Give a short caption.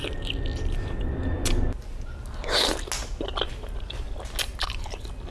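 Close-miked eating sounds: biting and chewing soft boiled pork hock skin and meat.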